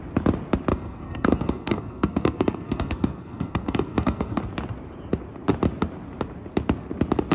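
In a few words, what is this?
fireworks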